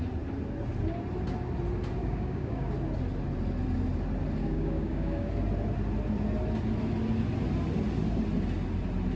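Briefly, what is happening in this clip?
Scania K230UB city bus heard from on board, its diesel engine and automatic gearbox running under a steady low rumble, the pitch rising and falling again and again as the bus pulls away, accelerates and shifts gear.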